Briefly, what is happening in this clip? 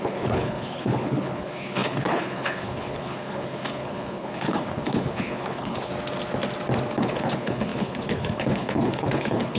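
Irregular clicks, taps and knocks of a Makita hammer drill's casing and parts being handled and fitted back together, with a screwdriver turning screws into the housing. A faint steady hum runs underneath.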